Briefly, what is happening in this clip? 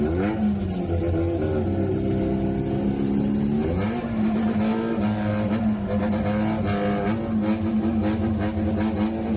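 Gang motorcycles' engines revving loudly.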